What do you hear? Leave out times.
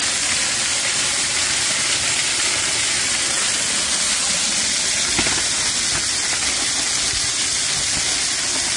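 Steady rush of flowing creek or waterfall water, an even hiss heavy in the highs.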